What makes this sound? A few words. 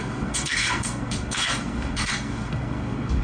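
kiss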